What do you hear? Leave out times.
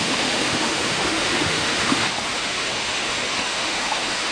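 Shallow rocky stream running over boulders.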